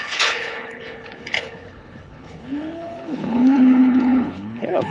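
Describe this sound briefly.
Cattle mooing at feeding time.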